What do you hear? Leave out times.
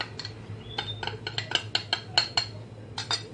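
A metal spoon clinking and scraping against a small ceramic bowl and a saucepan rim as cornstarch is tipped into water, many quick light clinks.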